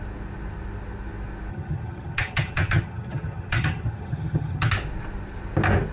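Sharp plastic clicks and taps from a car's Thermotronic climate-control unit being pried apart by hand. There is a quick run of clicks midway, a few more after, and a heavier knock near the end.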